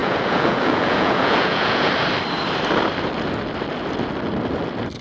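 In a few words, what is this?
wind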